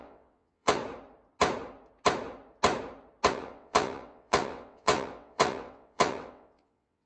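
Glock 26 subcompact 9mm pistol with a Wilson Combat barrel firing twelve shots in steady slow fire. After a longer pause following the second shot, it settles to a little under two shots a second. Each report rings off the walls of an indoor range.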